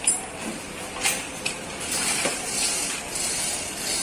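Steel lifting chains clinking and rattling as they are handled and rigged around a truck diesel engine. There are a couple of sharp clinks in the first second and a half, then a longer rattle of chain links about two seconds in.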